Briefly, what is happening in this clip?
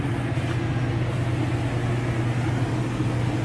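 A steady low mechanical hum with several constant pitches under a noisy wash, as from a running motor.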